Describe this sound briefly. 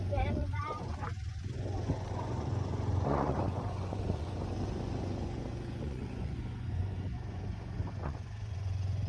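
Small motorbike engine running at a steady pace on the move, with wind rush on the microphone.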